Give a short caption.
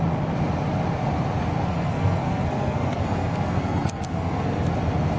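Interior noise of a Scania N230UB single-deck bus on the move: its nine-litre five-cylinder diesel engine running steadily under road and body noise.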